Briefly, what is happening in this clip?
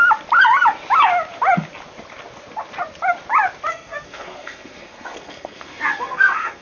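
Newborn Barbet (French water dog) puppies squeaking, many short high-pitched calls coming in bursts with brief lulls, as the litter nuzzles in to nurse from their mother.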